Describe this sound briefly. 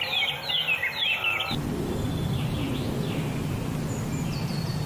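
Small birds calling: a run of quick repeated chirps.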